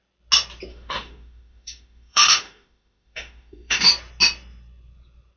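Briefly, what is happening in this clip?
A few sharp clinks and knocks as a glass blender jar full of squash purée is handled and seated on its base, over a faint low hum.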